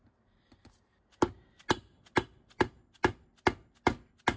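Hammer striking a 1 5/8 inch socket set against the old seal, driving the seal out of the transmission's rear bell housing. Eight sharp, evenly spaced knocks, about two a second, starting about one and a half seconds in.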